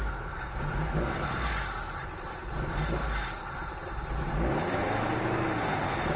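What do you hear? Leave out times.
Maruti Gypsy's four-cylinder petrol engine running with its intake open for throttle-body cleaning, revved up and let back down by hand several times.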